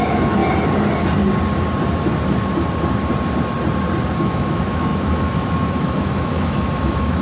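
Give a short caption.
Tobu 9050 series commuter train heard from inside a quiet unpowered control trailer car while running: steady wheel and track noise with a thin, steady high tone.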